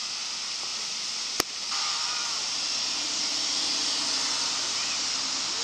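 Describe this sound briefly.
Pitched baseballs smacking into a catcher's mitt.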